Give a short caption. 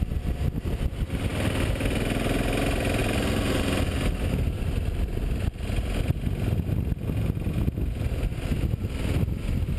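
Motorcycle engine running while riding, heard up close from a camera mounted on the bike, over a steady low rumble. Its pitch rises and falls a few times as the throttle is worked.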